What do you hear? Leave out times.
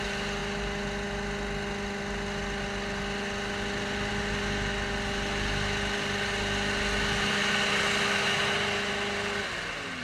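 Hovercraft engine and fan running at a steady pitch, a drone with a whine over a rush of air.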